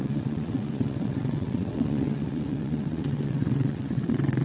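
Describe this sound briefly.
Trials motorcycle engines running steadily at idle.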